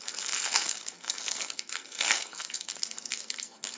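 Shiny black plastic toy wrapper crinkling as it is handled and cut open with scissors. The crackling comes in uneven bursts, loudest about half a second to a second in and again just after two seconds.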